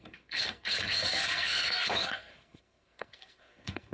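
Cordless drill driving a screw up through the dishwasher's mounting bracket into the wood of the countertop. The motor runs for about a second and a half, its whine dipping and rising in pitch as the screw goes in, then stops. A few light clicks follow.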